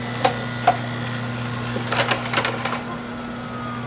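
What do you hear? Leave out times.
Samsung DVD-V9800 VCR deck's tape transport winding a VHS cassette at high speed.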